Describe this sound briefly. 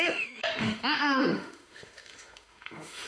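A man's voice making loud wordless vocal sounds with bending.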